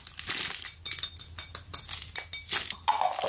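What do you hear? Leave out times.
Plastic wrapping and a woven plastic shopping bag crinkling and rustling as glass food containers with snap-lock lids are unwrapped and handled, with frequent short clicks.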